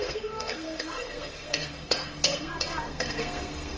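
Large metal spoon scraping and knocking against a wok as strips of beef steak are stirred and scooped out, with the meat sizzling in hot oil. Several sharp scrapes and clacks over the steady sizzle.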